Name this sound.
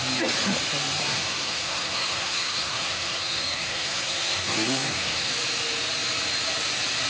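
background noise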